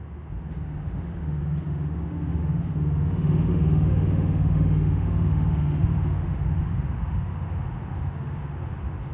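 Engine of a passing motor vehicle, a low hum that swells to a peak about four seconds in and then fades away. A single sharp click sounds near the end.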